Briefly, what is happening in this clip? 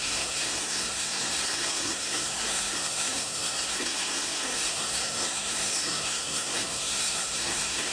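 Steady hiss of steam from a standing LMS Black Five 4-6-0 steam locomotive, 45407 'The Lancashire Fusilier', simmering at rest.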